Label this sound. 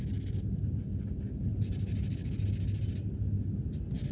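sanding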